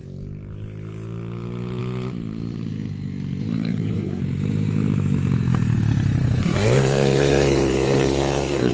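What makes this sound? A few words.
pit bike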